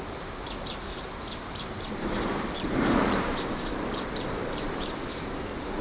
雙流國家森林遊樂區, Shizi Township - Stream and birds sound
Entrance to a forest recreation area, in the morning, Traffic sound, Bird call, Stream sound
Binaural recordings, Sony PCM D100+ Soundman OKM II
Shizi Township, 丹路二巷23號